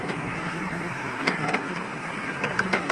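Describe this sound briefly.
JCB backhoe loader's diesel engine running steadily while the bucket works a pile of earth and rubble, with a few brief clatters scattered through.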